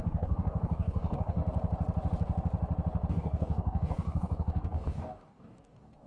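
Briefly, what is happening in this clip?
Yamaha XT660R's single-cylinder engine running steadily with an even, rapid beat.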